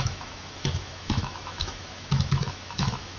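Typing on a computer keyboard: about seven separate keystrokes at an uneven pace, typing out a search term.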